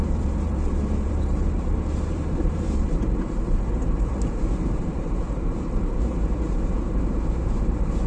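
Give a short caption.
Car driving on a snowy road, heard from inside the cabin: a steady drone of engine, tyres and wind.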